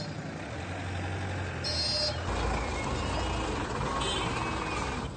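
Street traffic: engines of passing vehicles running, with a heavier low rumble coming in about two seconds in and a short hiss just before it.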